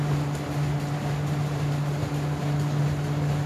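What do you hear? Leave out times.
River ferry's engine running steadily with a low, even hum while the ferry crosses the river.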